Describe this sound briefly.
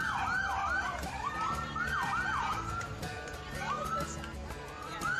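Several vehicle sirens whooping in quick, overlapping rising-and-falling sweeps.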